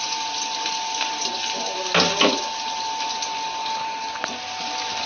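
Chopped onions, ginger, green chillies and garlic sizzling in hot oil in an aluminium kadhai: a steady frying hiss with a faint constant whine under it. A metal ladle knocks against the pan twice, a little over one and a half seconds in.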